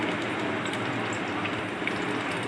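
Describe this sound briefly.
Sliced onions sizzling in hot oil in a steel pot, a steady hiss, with a spatula stirring through them.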